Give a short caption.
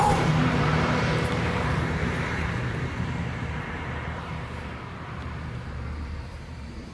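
A motor passing by.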